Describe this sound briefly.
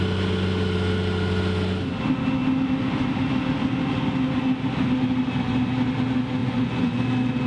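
Heavy farm machinery running steadily: a self-propelled forage harvester chopping maize into a silage trailer pulled alongside by a John Deere 7280R tractor, the engines holding a steady hum.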